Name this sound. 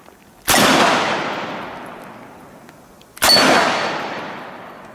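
revolver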